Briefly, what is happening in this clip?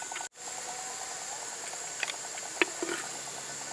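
Chopped vegetables sizzling in hot oil in a pot over a wood fire.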